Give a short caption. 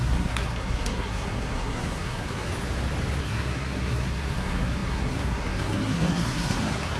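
Street traffic: motorcycles and cars running and passing, with a steady engine din.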